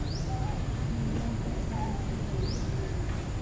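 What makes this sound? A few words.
bird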